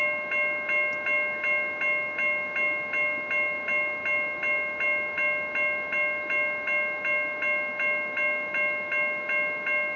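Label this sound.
crossing bell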